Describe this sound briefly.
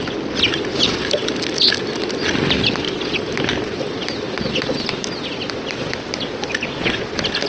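Small birds, redpolls and a blue tit, at a seed feeder.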